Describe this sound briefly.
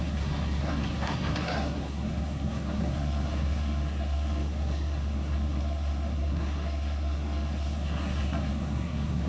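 Hitachi crawler excavator's diesel engine running steadily under load, a constant low hum. Scattered sharp knocks and clanks come from the machine working.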